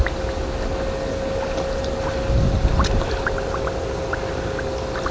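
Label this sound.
fish shocker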